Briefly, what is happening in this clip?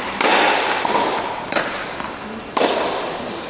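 Tennis ball hit back and forth in a doubles rally.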